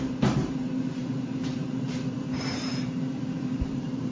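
Air fryer running with a steady low hum. Two sharp knocks come in the first half second, and a brief rattle comes about two and a half seconds in.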